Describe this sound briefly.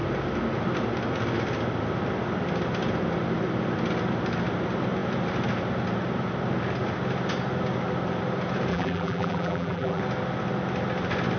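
Cabin noise inside a city bus under way: the engine and road noise drone steadily.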